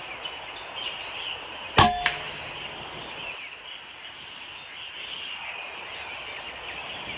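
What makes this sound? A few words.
air rifle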